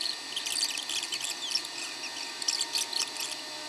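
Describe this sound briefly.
Gas burner running under a large earthenware donabe of rice that is heating toward the boil, with irregular light crackling and ticking from the hot pot.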